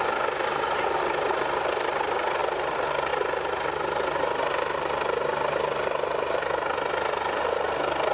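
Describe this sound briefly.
BK-117 twin-turbine helicopter flying a display pass, its main rotor beating and its turbines whining steadily, with several high tones held over the fast low rotor pulse.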